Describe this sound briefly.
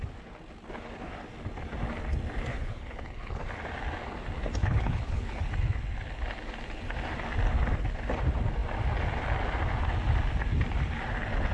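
Mountain bike riding over a rough dirt trail: a continuous rattle and rush of tyres and bike over the ground, with scattered clicks and knocks.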